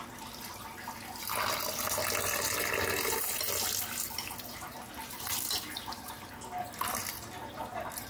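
Water poured from a plastic jug into a bowl of rice, running for about two and a half seconds starting about one and a half seconds in, then faint short splashes as a hand swishes the rice in the water to wash it.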